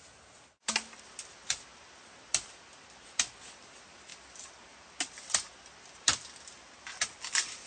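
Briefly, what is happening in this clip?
A blade chopping at bamboo shoots: about a dozen sharp, irregular strikes with uneven gaps between them.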